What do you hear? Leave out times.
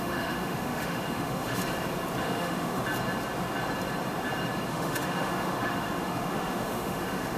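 Two GE ES44AC diesel-electric locomotives running light through a grade crossing: a steady rumble of the V12 diesel engines and wheels on the rails.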